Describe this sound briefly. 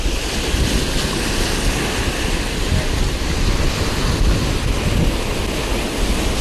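Sea waves breaking and washing over shoreline rocks, a steady surf hiss that swells and ebbs. Wind buffets the microphone.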